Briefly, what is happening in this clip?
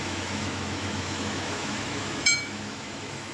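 Steady background hum with two short, sharp ringing clinks.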